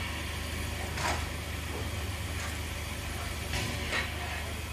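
Small 0-6-0 side-tank steam locomotive standing with steam hissing steadily around its cylinders, broken by several short, sharper bursts of hiss, the loudest just over a second in and about four seconds in.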